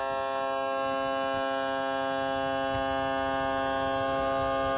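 The power trim-and-tilt motor of a Suzuki 200 hp four-stroke outboard runs with a steady electric hum at its slow trim speed, raising the engine through the trim range.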